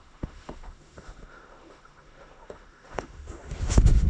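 Handheld action camera being moved about: a few light knocks and rubbing on the housing over faint wind, with a rush of wind and handling noise building near the end as the camera is swung round.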